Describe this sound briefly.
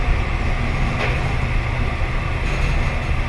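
Mitsubishi Grandy passenger elevator car travelling down, with a steady low rumble of the ride inside the car and a faint click or two.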